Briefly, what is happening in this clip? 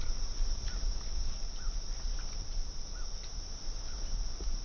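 Marsh ambience: a steady high-pitched insect drone over a gusty low rumble of wind on the microphone.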